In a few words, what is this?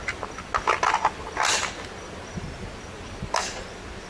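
rifle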